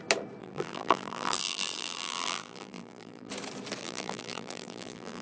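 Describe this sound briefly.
Dry cereal pouring and rattling into a clear plastic canister in several loud bursts.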